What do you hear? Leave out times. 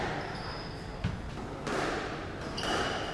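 Squash rally.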